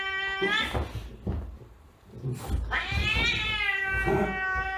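A cat yowling in two long, drawn-out calls. The first fades out about a second in; the second starts about two and a half seconds in and rises, then falls, in pitch.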